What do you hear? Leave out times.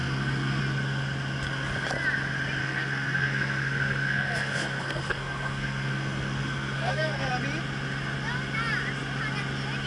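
Robinson R44 helicopter heard from inside the cabin in flight: the steady drone of its piston engine and rotors, a constant low hum with a steady higher whine over it.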